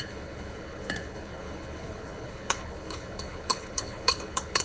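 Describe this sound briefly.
A utensil clinking and knocking against a gold serving bowl as a potato salad is mixed: a couple of clinks.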